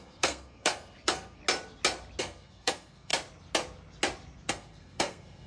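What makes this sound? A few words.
knocking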